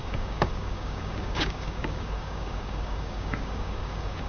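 A few faint clicks and light taps of glossy cardstock oracle cards being handled and picked up, over a low steady room hum.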